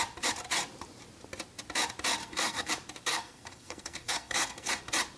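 Lemon being zested on a stainless steel box grater: the rind rasps over the grater's teeth in repeated short strokes, about two or three a second.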